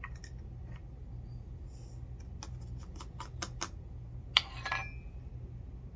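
Light clicks and taps of brass cartridge cases and a powder funnel handled at a loading block: a quick run of small clicks about two and a half to three and a half seconds in, then one sharper click and a brief rattle about four and a half seconds in. A steady low hum runs underneath.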